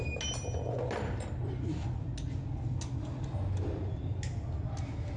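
Scattered metal clinks and knocks of hand tools and engine parts being handled during engine disassembly, over a steady low hum.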